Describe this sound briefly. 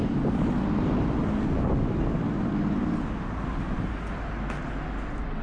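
City street traffic.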